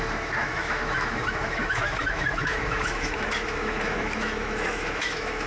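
JCB 3CX backhoe loader's diesel engine running steadily, heard from inside the cab, with scattered clicks and knocks through it.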